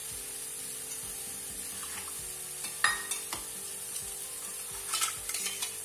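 Masala paste sizzling softly in hot oil in a kadai over a steady low hum, with a few light clicks and clinks about three seconds in and again near the end.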